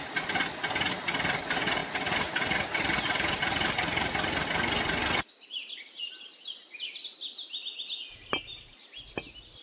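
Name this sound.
birds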